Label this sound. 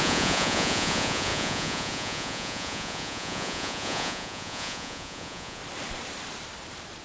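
ocean waves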